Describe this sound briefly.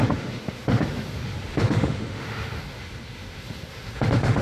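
Aerial firework shells bursting: about ten sharp booms at irregular intervals, each trailing off in a low rumble.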